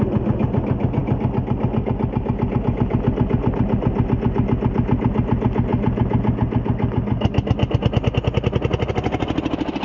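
1949 Field Marshall Series 2's single-cylinder two-stroke diesel engine running under way, a fast, even train of exhaust beats. The beats grow louder and sharper from about seven and a half seconds in as the tractor passes close.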